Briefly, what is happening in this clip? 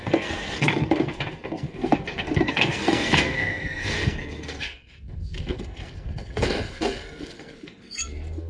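Clanks and rattles of a steel cattle squeeze chute and its gates, many sharp knocks in a row, while cattle are worked through it.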